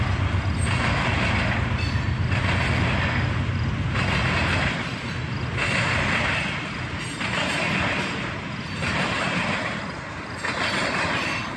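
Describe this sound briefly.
Canadian Pacific freight train passing.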